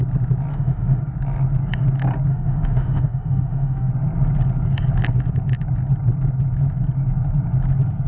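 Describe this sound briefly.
Wind rushing over the microphone of a bicycle-mounted action camera while riding, heard as a steady, loud low roar mixed with tyre-on-tarmac road noise.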